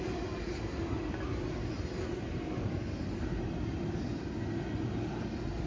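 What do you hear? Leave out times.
A Norfolk Southern intermodal freight train rolling steadily past, its wheels clattering on the rails.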